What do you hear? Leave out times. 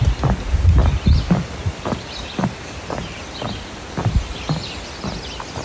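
A woodland waterfall cascading over a rock slab.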